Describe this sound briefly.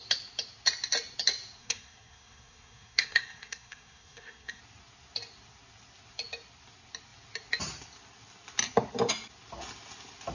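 Diced chicken sizzling in a wok on a gas hob.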